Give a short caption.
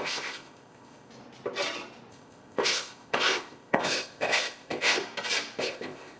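Spatula scraping roasted cauliflower off a metal sheet pan into a stainless steel stockpot.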